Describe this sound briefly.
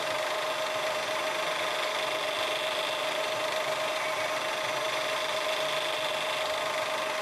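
Electric gear motor driving a rotary table, running steadily: an even mechanical whir with a constant whine.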